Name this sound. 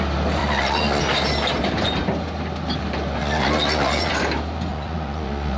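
excavator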